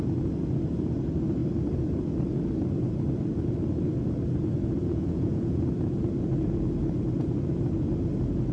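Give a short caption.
Steady cabin noise aboard a Boeing 737-700 in flight: a constant low rumble of its CFM56-7B engines and the rushing air, heard from a passenger seat.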